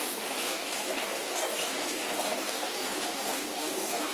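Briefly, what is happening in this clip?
Water running steadily, a continuous rushing with small splashes and no breaks.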